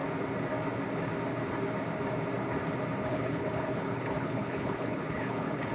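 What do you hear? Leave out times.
Boring mill running steadily while its boring bar turns in the welded bore of a Cat 375 excavator H-link, the cutter shaving through built-up weld. The steady machine hum carries several fixed tones and does not change.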